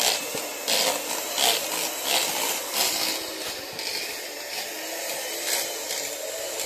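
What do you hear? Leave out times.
Handheld electric mixer whisking egg white and sugar into a thick glaze in a plastic jug: the motor runs steadily.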